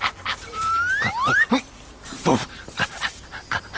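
A dog panting in short breaths, with a slide whistle gliding upward twice about a second in and sliding back down a little later.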